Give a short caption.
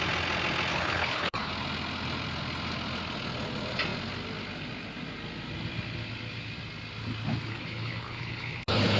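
Valtra T120 tractor's diesel engine running as it pulls an Amazone AD 3000 Super seed drill across a field.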